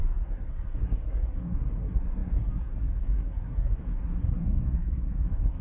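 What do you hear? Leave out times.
A car driving on city streets: a steady low rumble of engine and road noise, with the engine's pitch rising and falling faintly a few times.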